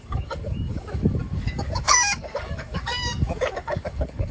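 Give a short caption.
Backyard chickens clucking, with roosters crowing at intervals, over the low rustle and thumps of someone walking on dirt.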